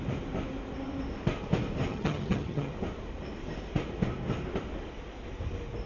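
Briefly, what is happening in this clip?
JR East 205-series electric train pulling out and running past close by, its wheels clicking in quick groups over rail joints with a steady rumble.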